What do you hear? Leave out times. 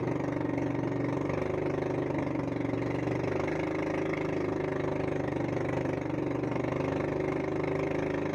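Motor outrigger boat's engine running steadily under way, a constant droning note.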